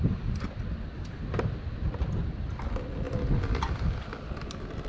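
Low rumbling noise on the microphone, with a few light clicks and knocks as a metal socket and extension are set down on a concrete floor and a plastic catch bowl is handled.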